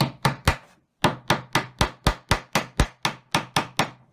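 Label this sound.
hammer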